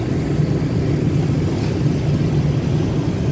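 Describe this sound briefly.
Steady low drone of a boat's engine, mixed with rushing wind and water noise.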